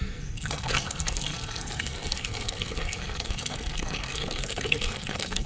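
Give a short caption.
Water splashing and trickling in irregular spells.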